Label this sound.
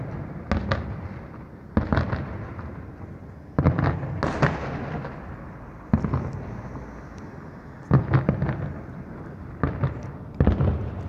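fireworks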